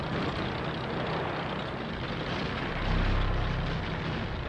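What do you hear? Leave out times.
Tank running and moving.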